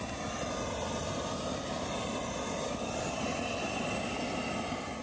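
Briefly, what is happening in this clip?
Model jet turbine engine of a crashed RC Yak-130, still running after the crash: a steady rushing roar with a high whine and wavering tones, growing steadily louder.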